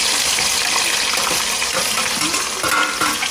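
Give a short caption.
Chopped onions and green chillies dropped into hot mustard oil in a steel kadhai, sizzling loudly at once and slowly dying down as the tadka starts to fry. A steel ladle scrapes and clinks against the pan as they are stirred.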